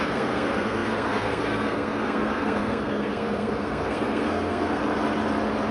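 Field of NASCAR Cup stock cars' V8 engines running on the speedway, a steady loud drone with a held low note.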